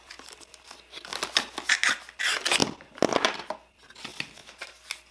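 Cardboard box flaps, card inserts and plastic wrapping rustling, crinkling and scraping as a small accessory box is opened and its contents pulled out, in uneven bursts that are loudest in the middle.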